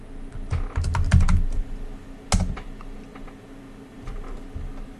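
Computer keyboard keystrokes typing a short name: a quick run of key clicks about a second in and a single click about two and a half seconds in.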